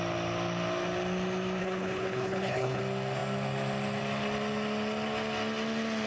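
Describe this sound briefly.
Turbocharged Dodge Ram diesel pulling truck at full throttle dragging a weight-transfer sled.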